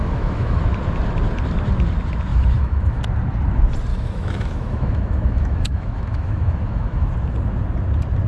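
Steady low rumble of wind on the microphone, with the faint ticking of a baitcasting reel being cranked and a few sharp clicks.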